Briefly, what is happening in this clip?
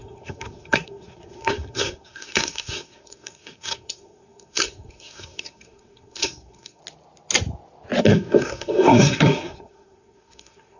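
Hands squeezing and kneading glossy slime, making irregular wet clicks and pops as air pockets burst.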